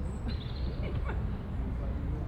Soundscapes > Nature
Cardiff - Otter Statue, Bute Park
fieldrecording, urban